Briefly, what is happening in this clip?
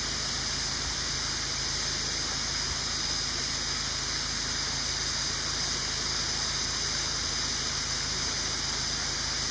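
Steady high-pitched drone of a forest insect chorus, made of several layered shrill bands.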